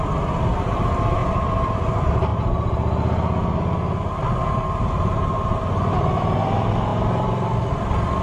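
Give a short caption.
Cruiser motorcycle engine running under way, heard from the rider's seat.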